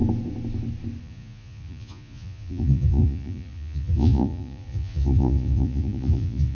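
Irregular keystrokes and clicks on a computer keyboard, in short spells, over a low rumbling sound.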